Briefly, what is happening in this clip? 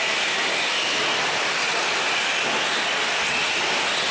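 Electric 4WD short-course RC trucks racing on a dirt track: a loud, steady hiss of electric motors and tyres on dirt.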